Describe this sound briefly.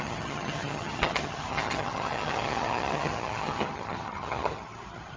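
Hankai Tramway streetcar running on its track, wheels clacking sharply over rail joints a few times.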